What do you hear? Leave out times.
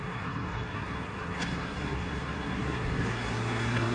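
Low-floor electric tram running along its tracks and drawing closer, its rumble growing steadily louder.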